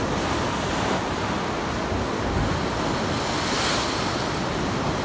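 Sea waves washing and breaking in a steady surf, with a brighter wash swelling about three and a half seconds in. Wind buffets the microphone with a low rumble.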